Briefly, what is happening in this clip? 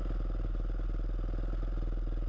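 Yamaha YZ250F dirt bike's single-cylinder four-stroke engine idling steadily.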